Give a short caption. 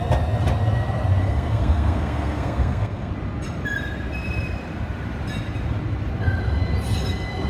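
AnsaldoBreda Sirio low-floor tram running past close by on street track: a low rumble of wheels on rails under a steady high whine.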